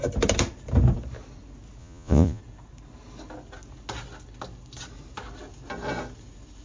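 A spoon scraping and knocking against a nonstick wok as lumps of butter are dropped in, in a string of irregular knocks and scrapes, with a louder dull thump about two seconds in.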